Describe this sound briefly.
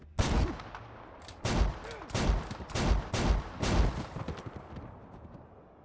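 Film gunfight sound.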